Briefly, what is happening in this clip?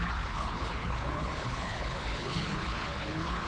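A car's engine revving up and down over and over while its tyres squeal and skid on the asphalt as it does doughnuts, with crowd voices underneath.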